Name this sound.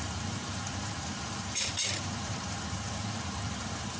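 simmering pot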